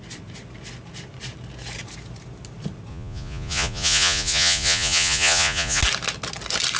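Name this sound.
booster pack wrapper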